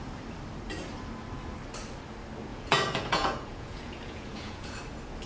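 Kitchen dishware clinking a couple of times, then a louder clatter of several quick knocks a little past halfway, over a steady low background hum.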